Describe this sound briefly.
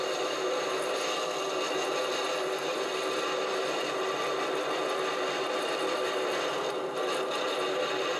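SC2 mini lathe running under load while a high-speed steel parting tool cuts into 28 mm aluminium rod: a steady hum of several pitches from the motor and gearing, under the scraping hiss of the cut.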